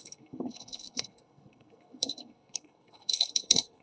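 Hands rummaging through small objects in search of bobby pins: irregular short rustles and light clicks, busiest about three and a half seconds in.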